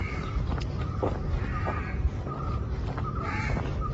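Crows cawing a few times in the trees, the two clearest calls a little before halfway and near the end, with a few sharp footstep taps on the paved path.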